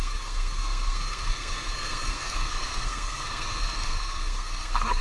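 Motorcycle engine running steadily as the bike is ridden along a bumpy dirt track.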